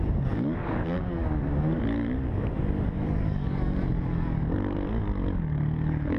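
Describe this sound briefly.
Suzuki motocross bike's engine running hard around a dirt track, its revs rising and falling again and again as the throttle is worked through jumps and corners.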